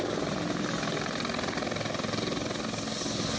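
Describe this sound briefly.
Bell 412EP twin-engine helicopter landing.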